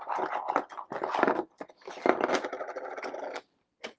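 Small plastic Ankh: Gods of Egypt miniatures clattering as they are tipped out of a plastic Ultra Pro deck box onto the cardboard game board: a dense run of small clicks and rattles that stops shortly before the end.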